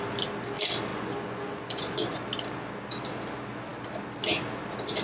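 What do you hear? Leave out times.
Snap-ring pliers working a snap ring down into its groove inside a Dodge half-ton front axle housing: scattered sharp metal clicks and clinks.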